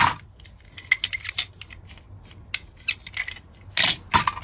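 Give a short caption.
Clear plastic wrapping crinkling and rustling as a small die-cast toy ambulance is pulled out of its bag, with scattered light clicks between bursts.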